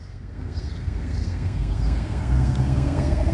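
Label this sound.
footsteps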